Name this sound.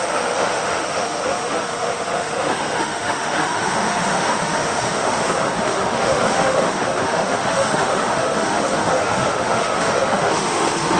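cooking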